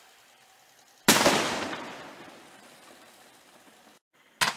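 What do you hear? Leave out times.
Yellow Brick 'Total Destruction' 5-inch canister shells going off one after another.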